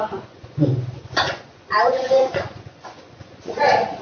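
Speech only: short bits of conversational talk with pauses between them.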